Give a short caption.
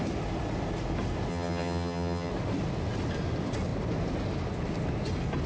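A freight train of gondola cars rolling past close by, just behind its EMD GP38-2 diesel locomotive: a steady rumble of steel wheels on rail with clicks over the rail joints.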